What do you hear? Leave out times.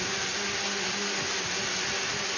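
Madin T133 blender running on its blend mode, crushing ice and liquid into a yogurt smoothie.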